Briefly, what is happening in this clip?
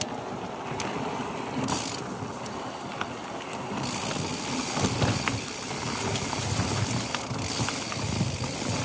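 Mountain bike riding fast down a dry dirt trail: tyres rolling and crunching over dirt and loose stones, with the bike's chain and parts rattling and clicking over the bumps.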